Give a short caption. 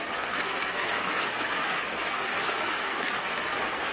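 Fast, broken water of a trout-stream riffle, rushing steadily.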